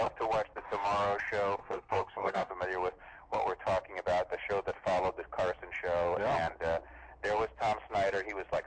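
Speech only: men talking in a radio interview.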